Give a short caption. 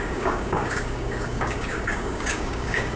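Scattered soft clicks and rustles of eating, with chewing and food being handled in the hands, over a faint steady low hum.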